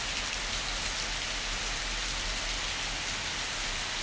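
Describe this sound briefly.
Heavy rain falling steadily on trees, palms and lawn: a dense, even hiss flecked with countless small drop ticks.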